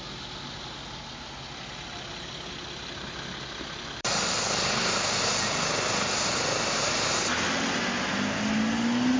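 Moderate steady outdoor noise with a faint vehicle engine running, then, about halfway in, a sudden jump to a loud medical helicopter running on the ground, its turbine and rotor noise carrying a thin high whine. Near the end this gives way to a vehicle engine rising in pitch as it pulls away.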